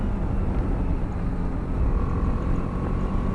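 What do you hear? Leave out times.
BMW G 310 R's 313 cc single-cylinder engine with its stock exhaust, heard from the saddle while accelerating.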